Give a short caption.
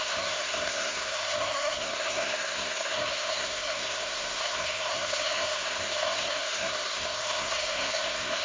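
220 V electric chainsaw running steadily under load, its chain cutting through a masonry block, with a constant whine and no change in speed.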